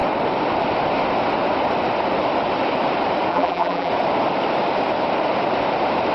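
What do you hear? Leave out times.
Whitewater rapids rushing, a loud, steady, unbroken wash of water noise.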